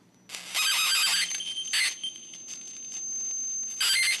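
High-voltage arc from a flyback transformer, up to about 20 kV, crackling and buzzing as it plays over a matchstick on a metal heatsink, with a steady high whine. It starts about half a second in, is loudest for the first second and a half, and flares again near the end.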